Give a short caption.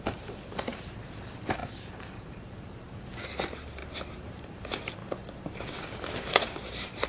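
Hands opening a cardboard retail box: fingers picking at the flap and tearing its paper insert.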